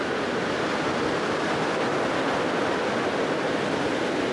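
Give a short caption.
Ocean surf washing on the beach.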